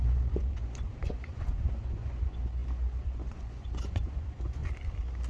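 Footsteps on a dirt path: scattered, uneven soft steps over a steady low rumble.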